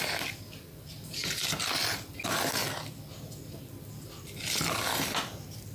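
Spatula stirring and scraping thick brownie batter around a plastic bowl: a few irregular wet scraping strokes with small clicks against the bowl.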